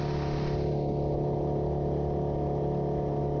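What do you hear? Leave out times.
Outboard motor driving a small boat at speed, running at a steady pitch.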